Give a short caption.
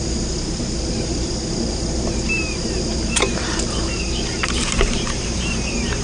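Outdoor insect chorus trilling steadily at a high pitch, with small birds chirping over it again and again.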